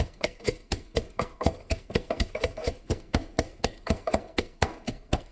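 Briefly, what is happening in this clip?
Garlic cloves and salt being crushed in a pilón (mortar and pestle).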